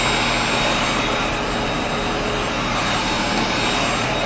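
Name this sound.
street traffic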